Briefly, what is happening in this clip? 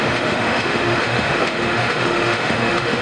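Kirk-Rudy KR219RSDF plow-fold paper-handling machine running steadily as it feeds and folds sheets.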